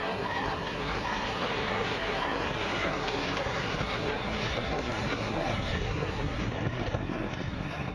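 LMS Class 5 steam locomotive No. 44932 hauling carriages past: a steady rumble of the engine and coaches running over the rails.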